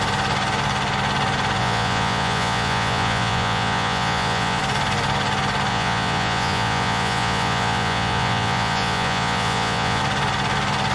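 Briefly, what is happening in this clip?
Film projector running: a steady mechanical whir and hum with several fixed tones, unchanging throughout.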